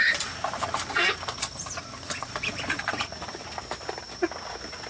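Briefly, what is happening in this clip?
A flock of domestic ducks quacking loudly together, crowding to be fed.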